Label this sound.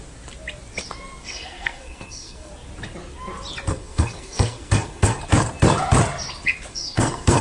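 hammer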